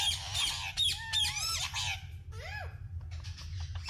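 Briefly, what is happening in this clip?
Indian ringneck parakeets chattering in quick, high-pitched, talk-like calls that rise and fall.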